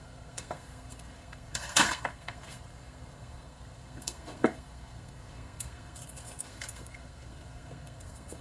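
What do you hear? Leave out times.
Light metallic clicks and clatters of small tools and a circuit board being handled on a workbench during soldering: scattered single knocks.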